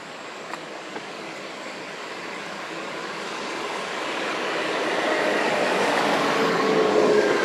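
A passing vehicle: a broad rushing engine noise swelling steadily louder, loudest about seven seconds in.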